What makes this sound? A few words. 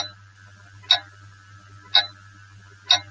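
clock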